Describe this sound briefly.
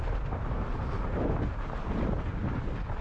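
Steady rumble of a Salsa Bear Grease fat bike riding a snowy trail: wide tyres on snow and jolts and wind buffeting the bike-mounted microphone. A few sharp clicks stand out now and then.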